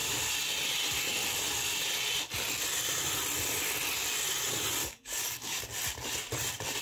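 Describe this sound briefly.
Remote-controlled toy dinosaur's electric motors and plastic gears running as it moves across the floor on the wheels in its feet, its repaired leg mechanism working.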